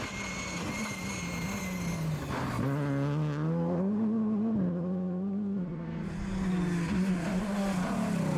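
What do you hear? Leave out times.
Group R5 rally cars, among them a Škoda Fabia and a VW Polo, each pass in turn under hard acceleration. The engine note climbs in pitch and drops back at each gear change, over and over.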